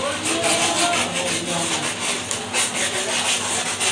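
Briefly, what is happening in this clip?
Continuous rubbing or scraping against the surface of a painted sign board, in uneven back-and-forth strokes, over a faint steady low hum.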